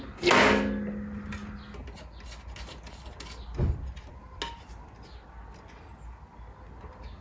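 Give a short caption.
Light clicks and handling noises from hands working the throttle position sensor on a set of individual throttle bodies.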